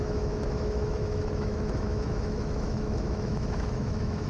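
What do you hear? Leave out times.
Sea-Doo RXP-X 300 personal watercraft's supercharged Rotax 1630 ACE three-cylinder engine running at speed.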